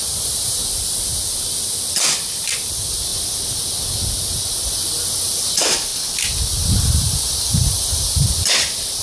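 Umarex Colt Single Action Army CO2 BB revolver firing three sharp shots a few seconds apart, each followed about half a second later by a fainter click.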